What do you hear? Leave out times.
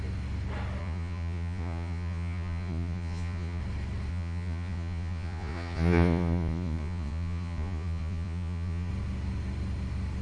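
Genie Z-45/25J articulating boom lift's power unit running with a steady low hum as the boom is operated.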